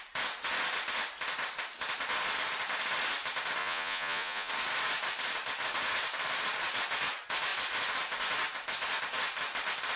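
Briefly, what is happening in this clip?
High-voltage plasma spark discharging from a spark plug in a plasma (water spark plug) ignition circuit, driven wide open at about 120 volts: a loud, rapid, continuous crackle of snapping sparks.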